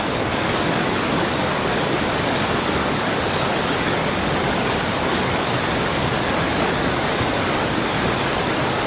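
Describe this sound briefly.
Whitewater river rapids rushing steadily over rocks: an even, unbroken water noise that does not change.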